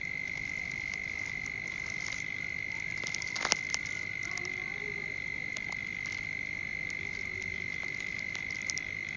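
A continuous, high-pitched trill of a calling animal at one unchanging pitch, with a few faint clicks about three and a half seconds in.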